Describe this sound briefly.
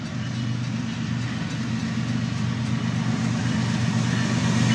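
Norfolk Southern diesel freight locomotives passing close.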